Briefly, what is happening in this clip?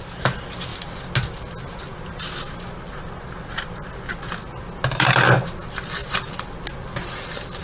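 Yellow padded mailer being opened and handled, rustling and crinkling with small clicks.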